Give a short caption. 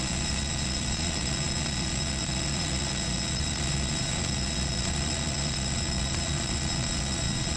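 Steady hum with several constant high-pitched tones and no speech.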